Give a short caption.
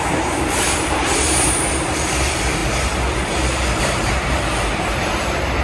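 São Paulo Metro train running, heard from inside the car: a steady rush and rumble of wheels on rails.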